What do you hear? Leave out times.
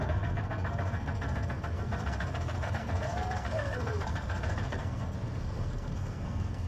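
Sooper Dooper Looper steel roller coaster car climbing and running on its track.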